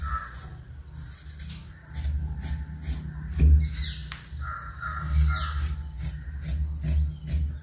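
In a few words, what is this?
scissors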